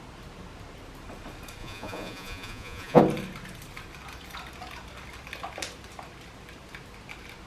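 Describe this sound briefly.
Creamy coconut flan custard pouring from a blender jar into a glass baking dish: a faint, steady pour with small clicks.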